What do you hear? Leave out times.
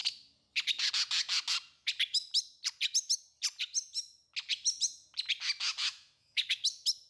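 Long-tailed shrike (pentet) calling excitedly.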